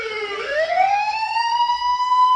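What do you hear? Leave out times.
A siren wailing.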